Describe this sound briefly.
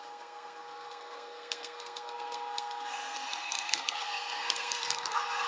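Sound decoder of a Hornby Class 92 model electric locomotive playing a steady electric traction whine through its speaker. The whine grows louder as the model approaches.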